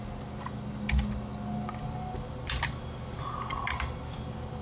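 Several scattered, irregular computer keyboard key clicks, a couple of them in quick pairs, over a low steady hum.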